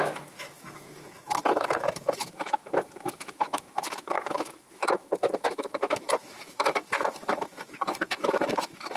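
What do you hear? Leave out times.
Screwdriver backing the motherboard's mounting screws out of a steel server chassis: irregular clicks, scrapes and small metallic knocks.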